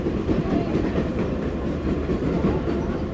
West 45th Street, W 46th St, New York, NY, United States - Max Neuhaus’ Times Square Sound Installation
Max Neuhaus sound installation in Times Square.
Humming, sounds of tourists and the subway.
Zoom h6
New York, USA, August 2019